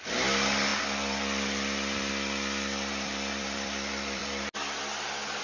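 Electric drill starting up and running steadily under load as it bores a hole through the wall. It stops for a moment near 5 seconds and then carries on.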